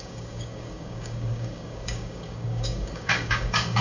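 Automatic 999SN bubble tea cup sealing machine running a sealing cycle on a PP plastic cup with PP sealer film: a low, steady motor hum with faint ticks, then a quick run of about four sharp clicks near the end.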